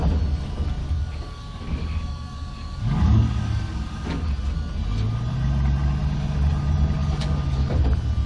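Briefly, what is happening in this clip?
Truck engine driving through a parking structure. The engine note rises and falls in several long swells.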